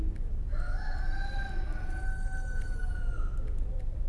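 One long pitched call, held at a steady pitch for about three seconds and dipping slightly at its end, over a low steady hum.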